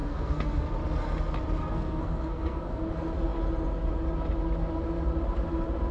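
Fat-tire electric bike riding at a steady speed on VeeMoto E Huntsman 20 by 4 inch tires: a steady motor whine over a continuous low rumble of tires and wind.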